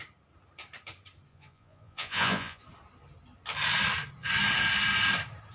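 Toy excavator's small electric motor and gears whirring in two short runs about three and a half and four and a half seconds in, after a few light clicks and a brief scrape.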